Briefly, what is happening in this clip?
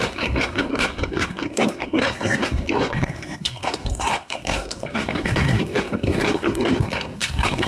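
Close-miked eating of cold spicy bibim noodles: rapid wet chewing and mouth smacking, with a few louder slurps of noodles.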